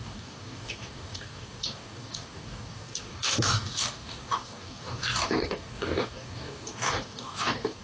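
A hard sourdough pretzel ring bitten with one sharp crack about three seconds in, then crunched and chewed for several seconds.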